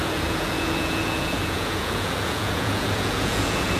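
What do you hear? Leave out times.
A low, steady rumbling roar with a hiss over it, swelling gradually louder.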